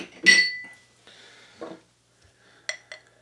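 Glassware clinking: one sharp glass clink that rings briefly about half a second in, then two light clinks in quick succession near the end, as an empty drinking glass is taken from a rack of glasses and brought to the beer bottle for pouring.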